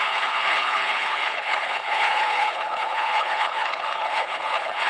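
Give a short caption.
A 150 hp outboard motor running at high speed on a planing boat, a steady engine drone over rushing wind and water, played back through a phone's small speaker so it sounds thin with no bass.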